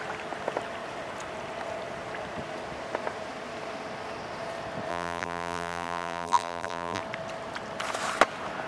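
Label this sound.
boat engine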